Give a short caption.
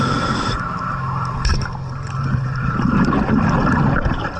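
Underwater water noise, swishing and gurgling, around a diver working a speargun over the reef.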